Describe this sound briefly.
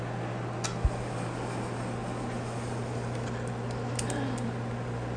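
Sleeved PC power cables and their plastic connectors being handled inside a steel PC case: scattered light clicks and knocks, a few sharper ones, over a steady low hum.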